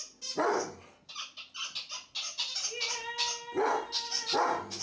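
German Shepherd barking: a loud single bark about half a second in, then several more close together near the end.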